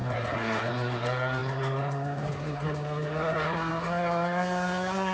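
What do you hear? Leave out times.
Race car engine heard from inside the cabin, driven hard.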